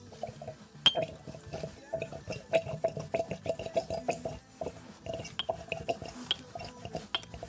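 Metal fork tube clinking rapidly against the rim of a glass jar, several clinks a second and densest in the middle, while old fork oil from a Yamaha DT50MX trickles and drips into the jar.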